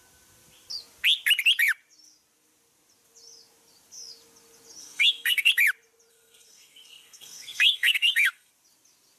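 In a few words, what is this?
bulbul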